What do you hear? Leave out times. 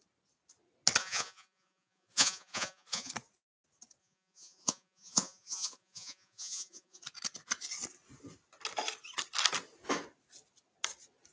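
A trading card and a clear plastic sleeve and holder being handled.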